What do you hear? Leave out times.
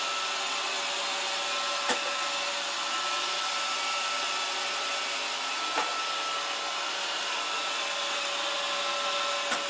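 Roomba robot vacuum running as it drives across a pool table: a steady whir of its motors and brushes, with a faint high tone that comes and goes and a few short sharp knocks.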